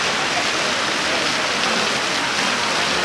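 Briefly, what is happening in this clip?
Outdoor town-square ambience: a steady, even hiss with faint voices of passers-by in the distance.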